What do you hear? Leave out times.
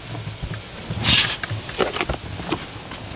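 Scattered small clicks and knocks with brief rustles, from anchor rope and fittings being handled in a boat.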